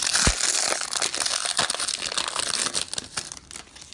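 Plastic wrapper of a 2013 Prestige football card pack crinkling and tearing as it is opened, with a low thump about half a second in. The crackling dies away near the end.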